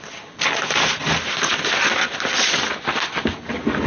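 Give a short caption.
Rustling and crinkling handling noise with scattered clicks and taps, coming and going in irregular bursts.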